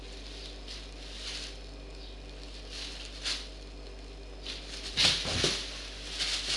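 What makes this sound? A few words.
plastic bag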